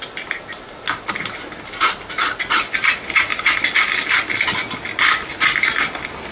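Light metallic clicks, ticks and scrapes from hands and a small tool working on a camcorder's metal tape-deck chassis, a quick irregular run of them starting about a second in.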